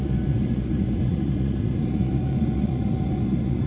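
Steady low roar of an airliner's cabin noise in flight, the sound of the jet engines and the airflow heard from a window seat. Near the end a brighter hiss joins in.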